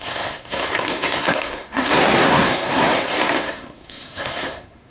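Plastic clothing packaging crinkling and rustling as it is handled, loudest about two seconds in, then dying away near the end.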